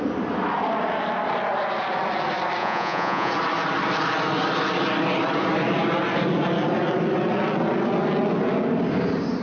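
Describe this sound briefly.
An aircraft flying over.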